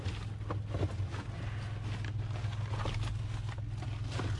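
Plastic bags and packaging rustling and crinkling in irregular bursts as trash is rummaged through by hand, over a steady low hum.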